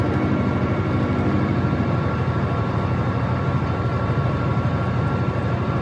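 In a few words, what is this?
lathe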